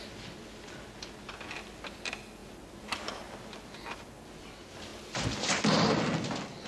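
Scattered light clicks and knocks, then one heavy thud about five and a half seconds in, with a short rumble fading after it.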